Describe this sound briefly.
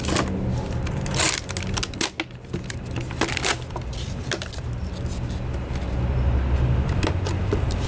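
Scissors cutting through a thin clear PET plastic water jug: irregular sharp snips and crackling of the plastic as it is cut and handled, over a steady low rumble.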